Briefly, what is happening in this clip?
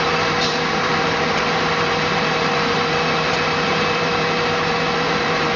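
Parked fire engines' diesel engines running steadily: a constant engine drone with a steady hum that does not change.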